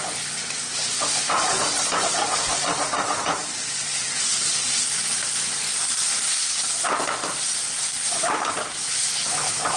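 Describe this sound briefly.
Fried rice sizzling in a nonstick frying pan over a steady hiss.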